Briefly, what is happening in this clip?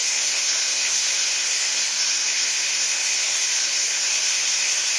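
UV LED flatbed printer running mid-print: a steady airy whirring hiss with a faint high steady whine, as the printhead carriage sweeps across the bed.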